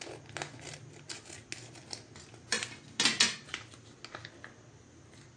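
Scissors snipping open a plastic popcorn packet, a run of short crisp cuts with the packet crinkling in the hand. The loudest crinkling comes about two and a half seconds in.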